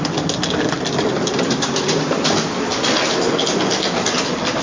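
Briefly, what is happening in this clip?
A train running through the station: a steady rumble with rapid clattering clicks.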